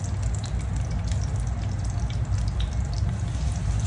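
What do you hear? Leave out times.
Stovetop cooking on a gas range: a pan of used cooking oil heating up and a pot of vegetables boiling, giving scattered crackles and pops over a steady low rumble.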